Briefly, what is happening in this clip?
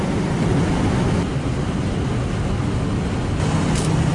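Pickup truck driving at highway speed, heard from inside the cab: steady engine drone and road noise.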